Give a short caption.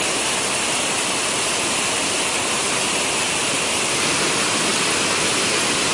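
The Marsyangdi River rushing over a boulder-strewn bed as a steady, unbroken wash of water noise.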